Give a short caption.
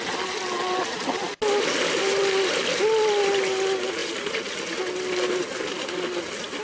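A small rocky stream rushing and gurgling over stones, with a steady rush of water and many short pitched gurgles.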